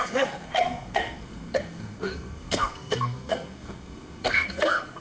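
An elderly man coughing hard on a mouthful of food: a fit of about a dozen sharp coughs over some five seconds, bunched at the start and again near the end.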